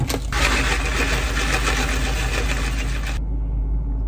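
Granola poured from a pouch into a ceramic bowl: a steady dry pour for about three seconds that stops suddenly, after a few clicks of the bag being handled at the start.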